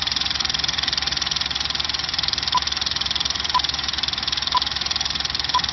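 Film projector running with a fast, steady mechanical clatter. Four short beeps a second apart mark the countdown leader in the second half.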